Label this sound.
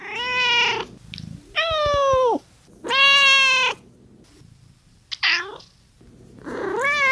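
cat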